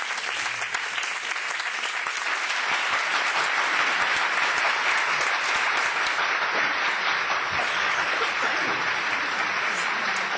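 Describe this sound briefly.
Audience applauding.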